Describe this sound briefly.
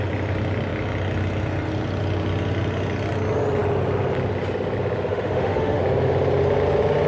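Truck engine running hard under full load while pulling the weight sled.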